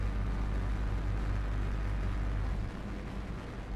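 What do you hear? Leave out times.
Lumanoise v4 noise instrument playing a dense, rumbling noise drone with a heavy bass, through delay and plate reverb.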